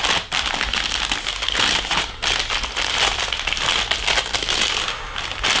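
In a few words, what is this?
wrapping paper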